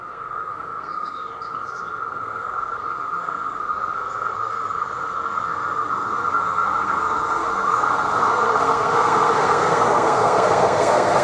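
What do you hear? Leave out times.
A freight train of car-transport wagons passing on the rails. It starts with a steady high tone that grows louder as it approaches.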